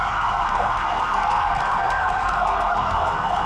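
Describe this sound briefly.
Several emergency-vehicle sirens sounding together, their wails rising and falling across one another.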